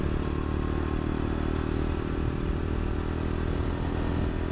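Sport motorcycle's engine running at a steady speed while riding, the note holding level without revving up or down, under a constant rush of wind noise.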